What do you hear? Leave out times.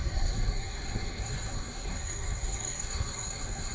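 Electric 450-size RC helicopter (HK450GT on a 3S LiPo) flying: the motor and rotor whine rises and falls in pitch as it manoeuvres.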